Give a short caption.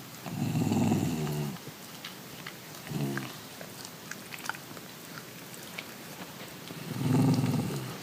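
A dog growling low while giving licking kisses.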